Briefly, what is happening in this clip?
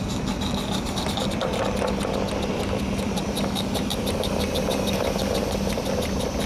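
Small live-steam garden locomotive, a Roundhouse Fowler, running with its freight train.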